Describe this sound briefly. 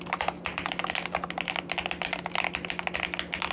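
Fast typing on a Tester 68 budget mechanical keyboard kit with a standoff-mounted case, in a typing sound test.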